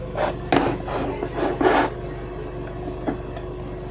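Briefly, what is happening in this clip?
Knife and plastic tray handled while a cream-filled sponge roll is sliced.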